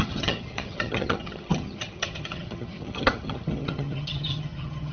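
A quick, irregular run of light clicks and taps: small plastic toys knocking against a tabletop as a baby macaque handles them. The clicks stop after about three and a half seconds, leaving a steady low hum.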